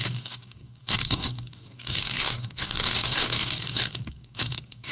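Baseball card-pack wrappers being torn open and crinkled by hand, in short bursts of tearing and rustling with brief pauses between.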